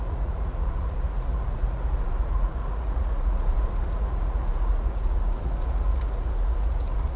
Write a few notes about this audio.
(remote microphone: AOM5024/ IQAudio/ RasPi Zero/ LTE modem)